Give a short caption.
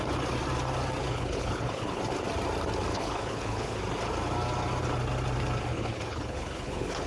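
Car on the move, a steady low engine-and-road rumble with a few faint clicks and rattles.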